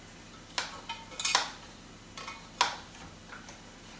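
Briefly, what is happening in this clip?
Plastic parts of a hand-crank rotary food grater being fitted and twisted into place: a handful of separate sharp clicks and knocks as the pieces catch and lock.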